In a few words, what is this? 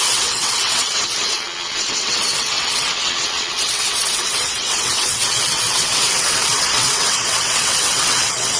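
angle grinder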